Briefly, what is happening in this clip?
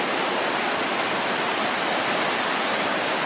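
The Breitach river's whitewater rushing through a narrow rock gorge, a loud, steady rush of water.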